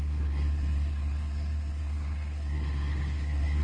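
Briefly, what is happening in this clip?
Heavy diesel truck engine running steadily at idle.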